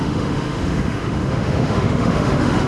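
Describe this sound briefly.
Steady low rumble of a motorcycle on the move: wind buffeting the microphone over engine and road noise.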